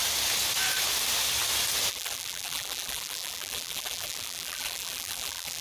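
Heavy rain falling steadily: an even hiss with scattered ticks of individual drops.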